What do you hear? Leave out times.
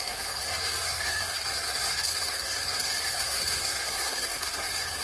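Power saw cutting through a steel exhaust pipe, running continuously to remove a section of pipe.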